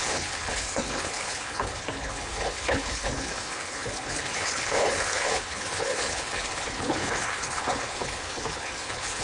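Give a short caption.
Tomato sauce with carrots and potatoes sizzling in a non-stick frying pan while a wooden spatula stirs it, with a few sharp clicks as the spatula scrapes and knocks against the pan.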